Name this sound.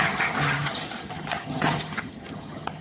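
audience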